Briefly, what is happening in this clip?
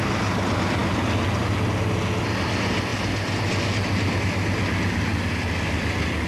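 A steady low rumble with an even rushing noise over it: a car travelling at speed, its road and wind noise heard from on board.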